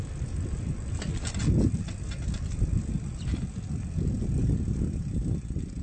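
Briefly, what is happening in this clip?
Wind buffeting the microphone, with tyre rumble, while riding a bicycle along a road: an uneven low rumble throughout.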